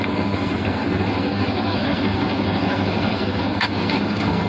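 Steady low mechanical hum of a fruit ice cream machine's motor-driven spinning metal drum, with a single sharp click about four seconds in.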